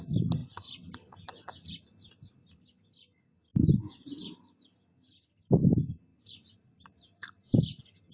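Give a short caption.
Small birds chirping rapidly and almost without pause, short high notes close together. Several dull low thumps, about five, cut in and are louder than the chirping.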